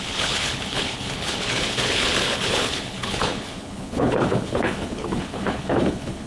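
Clear plastic bag crinkling as it is handled and unwrapped, followed by several light knocks and taps in the second half as items in the box are handled.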